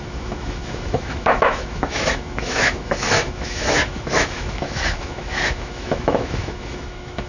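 Hands kneading potato gnocchi dough on a floured wooden board: a series of soft rubbing, pressing strokes, about two a second, starting about a second in and dying away a couple of seconds before the end.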